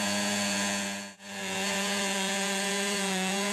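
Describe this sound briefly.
Two-stroke chainsaw running hard while ripping lengthwise through a large oak log. The engine note drops and climbs back several times as it comes off and back onto throttle, with a few abrupt breaks in the sound.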